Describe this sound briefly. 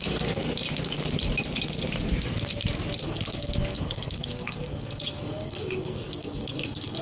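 Fish frying in hot oil in a wok.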